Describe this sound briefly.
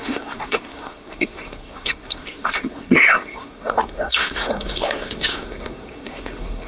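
A man chewing mouthfuls of rice and buffalo meat eaten by hand.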